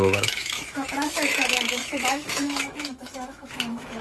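A person's voice making wordless, pitched sounds in short broken stretches, with a few light clicks and clinks.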